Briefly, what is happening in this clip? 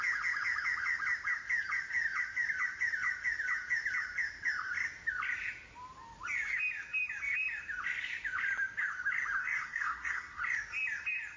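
Loud, rapid pulsing call of a forest animal.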